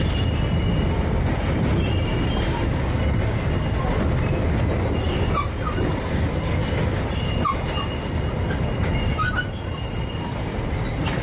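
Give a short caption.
Narrow-gauge heritage train running on its track: a steady low rumble of wheels and carriages, with occasional brief high wheel squeals and clicks.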